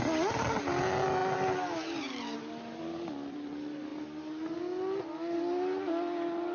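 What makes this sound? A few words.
motorcycle engine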